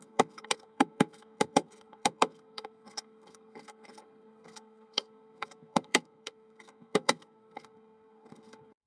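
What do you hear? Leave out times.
A large knife chopping raw chicken breast on a wooden cutting board: sharp, irregular knocks of the blade hitting the board, often in quick runs of several strokes, with a faint steady hum underneath.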